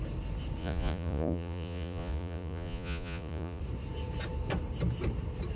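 Scattered metallic clicks and knocks of parts on a jet boat's pump being handled and wiggled by hand, the loudest a sharp knock about a second in and a few more near the end.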